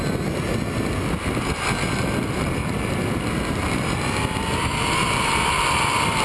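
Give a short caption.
Quadcopter's electric motors and propellers whining, heard from a camera mounted on the frame, the pitch drifting up and down as the throttle changes.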